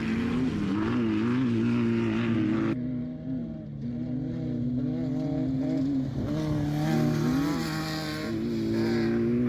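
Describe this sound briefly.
Off-road race cars, among them a VW Baja Bug, running past one after another, engines revving with a pitch that wavers up and down over rough ground. The engine sound changes abruptly a few times as one car gives way to the next.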